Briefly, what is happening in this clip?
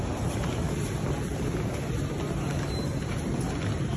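Steady low rumble of wind noise on a handheld camera microphone while walking, over the general din of a crowded shopping arcade, with a few faint ticks.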